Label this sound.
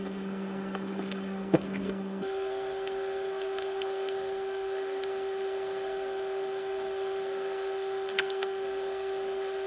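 hum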